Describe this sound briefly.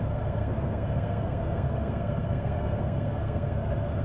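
Caterpillar C9 ACERT diesel engine of a 2004 Neoplan AN459 articulated bus, heard from on board, running steadily. A steady whine sits over the engine's low drone, with no change in pitch or level.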